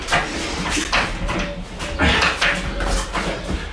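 A man's short, hard breaths and the swish of his judo jacket, a burst about every second, as he repeats tai otoshi throw entries barefoot on foam mats.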